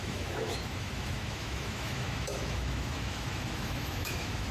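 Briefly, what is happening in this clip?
Stainless-steel weigh hoppers of a multihead weigher being unhooked and lifted off their mounts, giving four sharp metallic clicks.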